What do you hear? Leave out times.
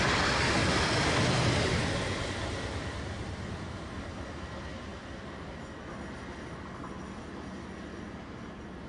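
A Stadler FLIRT electric multiple unit (class 428) passes by on the track.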